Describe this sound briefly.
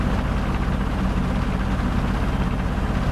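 HF150T water well drilling rig running steadily while drilling: a loud, even engine sound with a strong low rumble that does not change.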